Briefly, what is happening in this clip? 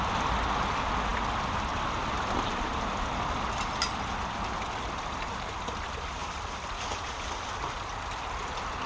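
Steady rush of a small brook's water running through a log-jammed, litter-blocked stretch.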